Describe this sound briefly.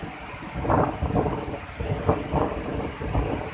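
Steady rush of a waterfall and white water over river rocks, with wind buffeting the microphone in irregular rumbling gusts.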